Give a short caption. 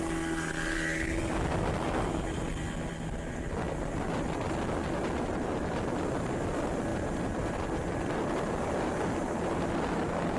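Small outboard motor pushing a flat-bottomed boat along at speed.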